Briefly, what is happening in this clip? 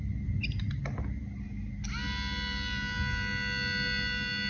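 Small brushed DC motor starting up with a brief rising whine.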